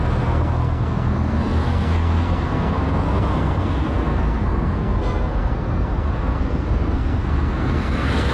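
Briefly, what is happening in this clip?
Busy city street traffic over a steady low rumble.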